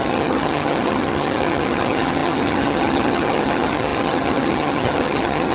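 Steady background noise with the soft rustle of a satin saree being gathered and folded by hand, and a single soft thump about five seconds in.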